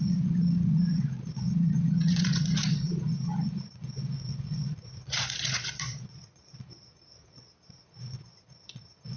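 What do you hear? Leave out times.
Two short rustling scrapes as baked nankhatai biscuits are lifted from a paper-lined tin and set down on a ceramic plate.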